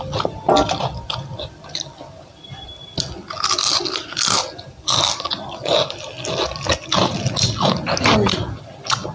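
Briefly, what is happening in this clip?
Close-miked crunching of a fried papad being bitten and chewed.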